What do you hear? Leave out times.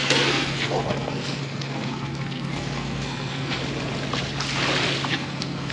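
Rug washing.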